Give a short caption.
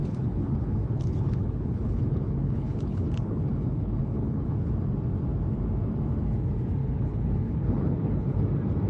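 Steady, low rushing cabin noise of an Airbus A220-300 in cruise flight: airflow and engine noise from its geared turbofans.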